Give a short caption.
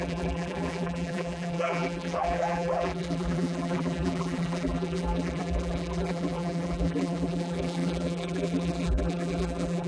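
Liquid bubbling and trickling steadily, with scattered clicks and pops.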